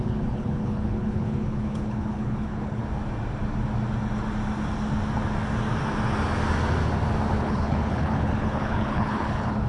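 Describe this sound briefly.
Road traffic: a steady low hum of engines.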